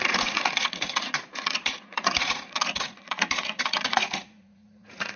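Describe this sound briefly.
Electric Euro coin sorter-counter running, coins clattering rapidly through the mechanism and clinking into the denomination bins as a dense run of small clicks.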